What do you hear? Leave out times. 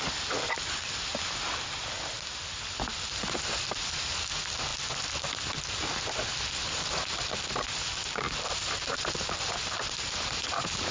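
Food sizzling in a frying pan over a small wood-burning stove, with a steady hiss full of small crackles.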